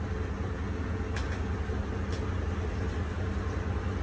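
Fishing boat's engine running steadily with a low hum, with two faint ticks about one and two seconds in.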